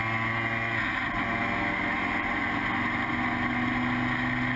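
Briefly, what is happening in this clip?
Rotary engine of an IT7 Mazda RX-7 race car running hard at racing speed. Its pitch climbs through the revs.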